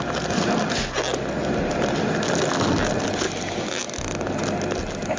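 Plastic heat-shrink bag crinkling and rustling with a dense, continuous crackle as gloved hands twist its neck closed around a whole chicken and cinch a zip tie.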